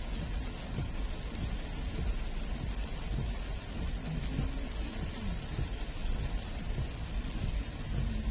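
Heavy rain falling on a car's windscreen, a steady hiss of drops over a continuous low rumble.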